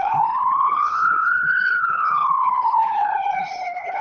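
Emergency vehicle siren in a slow wail, its pitch rising for about two seconds and then falling for about two seconds, twice over.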